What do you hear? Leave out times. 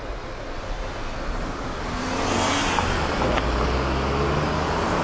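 A car approaching along the road.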